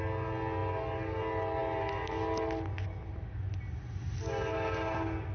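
Multi-chime horn of an approaching CSX locomotive: one long blast of about three seconds, then a shorter blast of about a second, over a steady low rumble.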